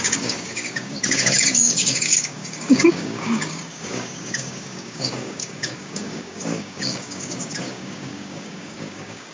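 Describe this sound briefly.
Hummingbirds squabbling around a feeder.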